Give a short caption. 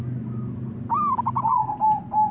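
Zebra dove (perkutut) singing.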